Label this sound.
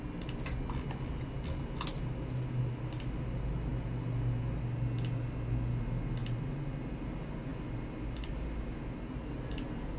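computer mouse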